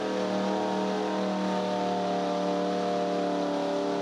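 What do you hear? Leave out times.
Lifted four-wheel-drive trucks' engines revving hard and held at high revs while the trucks drive through a deep mud pit.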